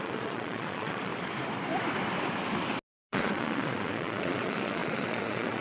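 Water pouring steadily over the lip of a shallow weir, with children's legs splashing in the flow. The sound cuts out completely for a moment a little after three seconds in.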